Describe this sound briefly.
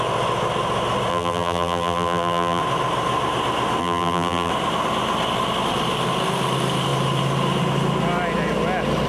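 A passenger train hauled by an electric locomotive rumbles in along the platform.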